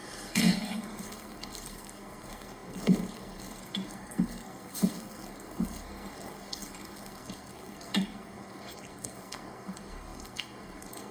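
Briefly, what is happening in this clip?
Wet eating sounds of rice and fish curry mixed and eaten by hand.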